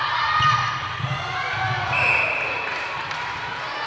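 Indoor netball court sound: crowd murmur in a large hall and soft low thuds on the court floor, then a short, steady umpire's whistle about two seconds in, signalling the centre pass.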